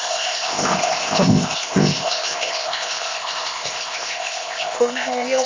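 Water running from a bathroom sink faucet while soapy hands are rubbed and rinsed in the stream, a steady splashing hiss with a few low bumps about one and a half seconds in.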